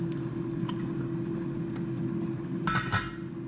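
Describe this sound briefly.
Pot of mussels cooking in white wine and stock, crackling over a steady hum.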